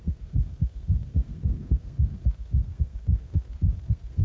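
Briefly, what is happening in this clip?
Human heartbeat picked up close to the chest: steady, regular low thumps with nothing else over them. It is the heart after a Monster energy drink and compression, which the uploader calls a tormented heart.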